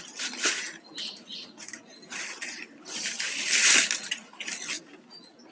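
Flat plastic weaving wires rustling and scraping against each other as hands work the strands at the base of a knotted wire cup, in a series of irregular brushes; the longest and loudest comes about three and a half seconds in.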